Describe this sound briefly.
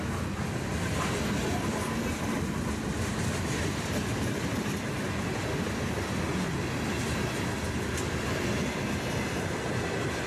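Freight cars of a long mixed freight train rolling past close by, a steady rumble of steel wheels on the rails with a few sharp clicks.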